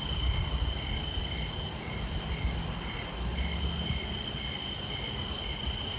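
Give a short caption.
Crickets at night: one high steady trill holds throughout, while another insect chirps in evenly spaced pulses at a lower pitch.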